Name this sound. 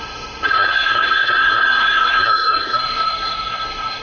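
telephone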